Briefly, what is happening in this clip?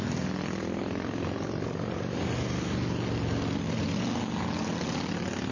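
Motorcycle engine running steadily at cruising speed, a constant low drone with a steady rushing noise over it.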